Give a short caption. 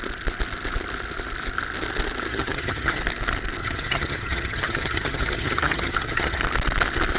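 Go-kart engine running on a lap, heard from a camera mounted on the kart.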